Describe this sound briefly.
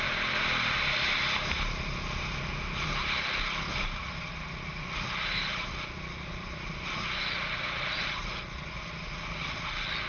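Motorcycle riding a circuit at speed. The engine note rises and falls through the corners under a heavy rush of wind on the microphone.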